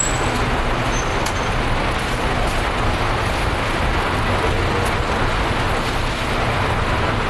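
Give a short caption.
A queue of cars idling and creeping along inside a concrete parking garage: a steady low engine hum with road noise, and a few light clicks.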